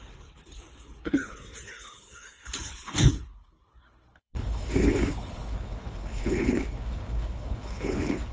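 A thump about three seconds in as a black cat drops from a window ledge. Then a chubby ginger cat asleep on its back snoring, one slow breath about every second and a half.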